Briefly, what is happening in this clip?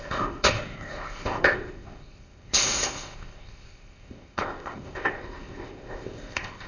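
JXN hand-lever rebar bender working steel rebar on a steel worktable: irregular metal knocks, clinks and scraping as bars are fed in, levered round and pulled out.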